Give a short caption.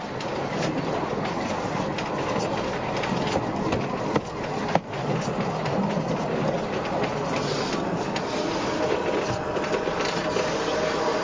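Narrow-gauge steam locomotive rolling slowly over the rails during shunting.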